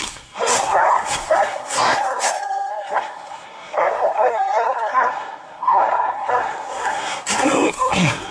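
A pack of hunting hounds baying on a wild boar hunt: several dogs giving long, held calls at different pitches that overlap and repeat. Short sharp sounds cut through, the loudest about half a second in and about seven and a half seconds in.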